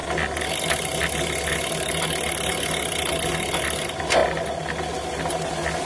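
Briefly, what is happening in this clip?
Bicycle ride heard through a bike-mounted camera: a steady hum with fast, uneven ticking and rattling as road vibration shakes the camera and its mount.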